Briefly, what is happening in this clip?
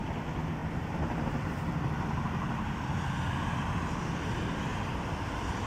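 Steady rumble of road traffic in the distance, an even low hum with no single vehicle standing out.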